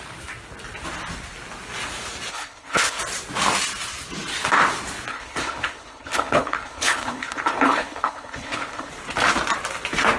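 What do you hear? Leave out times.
Footsteps crunching over debris scattered on a hard floor: an uneven string of gritty steps.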